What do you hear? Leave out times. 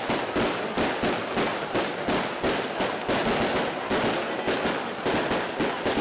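Aerial fireworks display.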